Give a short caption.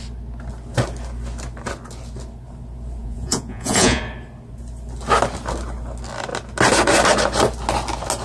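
Packaged diecast model cars being handled: plastic blister packs and card backings rubbing, crinkling and clicking.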